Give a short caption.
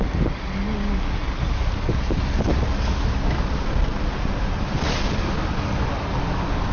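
Wind buffeting the camera microphone: a loud, steady rumble with a few knocks.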